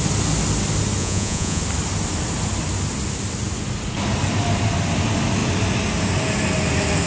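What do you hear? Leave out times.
Steady background road traffic noise from nearby city streets.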